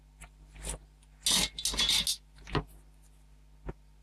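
Hand tools clattering against a hard surface, then sharp snips of flush side cutters trimming a soldered component lead on a circuit board.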